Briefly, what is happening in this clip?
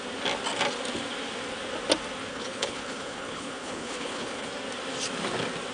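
Honeybees buzzing around an open horizontal hive, a steady massed drone, with a few light clicks and knocks scattered through it.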